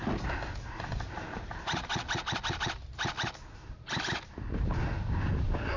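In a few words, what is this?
airsoft gun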